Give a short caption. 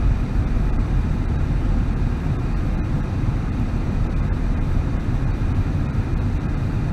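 Steady low rumble of a car driving slowly in traffic, engine and road noise picked up by a dash cam's microphone inside the car.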